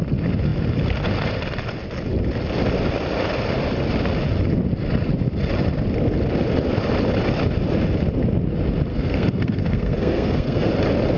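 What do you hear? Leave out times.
Wind buffeting an action camera's microphone during a fast ski run, a loud, steady low rush, with the hiss and scrape of skis on packed snow underneath.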